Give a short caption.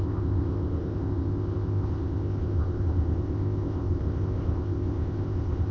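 Small fishing boat's engine running steadily at cruising speed under way, its note holding one pitch, over the rush of water along the hull.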